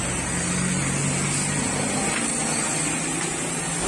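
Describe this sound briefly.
A motor vehicle engine running in the background, its pitch drifting slowly up and down.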